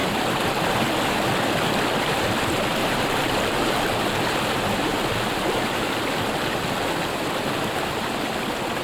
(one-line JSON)
{"title": "stolzembourg, camping place, our", "date": "2011-08-04 18:47:00", "description": "On a camping place at the river our.\nThe water flows over a low, long stone line that has been build by children here and functions like a small dam.\nStolzembourg, Camping Platz, Our\nAuf einem Campingplatz am Fluss Our. Das Wasser fließt über eine flache lange Steinmauer, die von Kindern hier gebaut wurde und wie ein kleiner Damm funktioniert.\nStolzembourg, terrain de camping, Our\nSur un terrain de camping près de la rivière Our.\nL’eau coule par-dessus une longue rangée de pierres que des enfants ont posées et qui fait comme un petit barrage.", "latitude": "49.98", "longitude": "6.17", "altitude": "235", "timezone": "Europe/Luxembourg"}